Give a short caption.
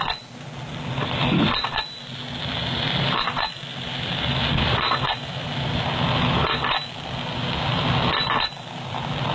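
Automatic paddu (rice appe) making machine running in regular cycles.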